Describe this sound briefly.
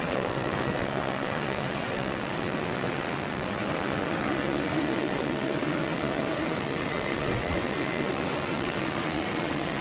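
Boeing 777's twin jet engines giving a steady, loud roar with a faint hum running through it as the airliner rolls along the runway.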